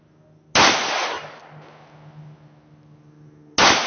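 Two shots from a Walther PPQ SC subcompact 9mm pistol, about three seconds apart, each a sharp crack followed by a ringing echo that dies away over about a second.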